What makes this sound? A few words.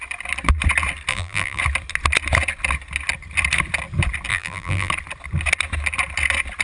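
airsoft gun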